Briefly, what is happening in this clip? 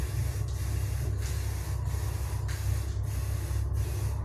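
Steady low mechanical hum with a fainter hiss above it, unchanging throughout.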